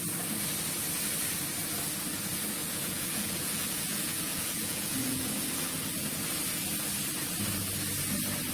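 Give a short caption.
Food sizzling steadily in a hot frying pan as it is stirred with a wooden spatula.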